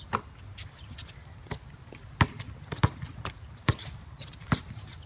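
Basketball bouncing on an outdoor hard court: about eight sharp bounces at uneven spacing as the ball is dribbled and passed, with players' footsteps on the court.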